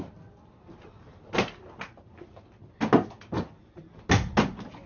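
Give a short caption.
Plastic water bottle, partly filled with water, being flipped and hitting the floor: a string of about ten sharp, irregularly spaced knocks.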